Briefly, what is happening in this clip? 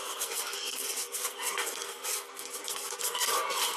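Silicone spatula stirring mashed boiled potato and spices in a plastic bowl: quiet, irregular soft scrapes and taps against the bowl, over a faint steady hum.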